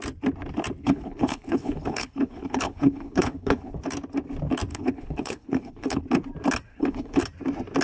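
Ratchet wrench clicking in quick, uneven runs as it is worked back and forth on a nut of the battery hold-down.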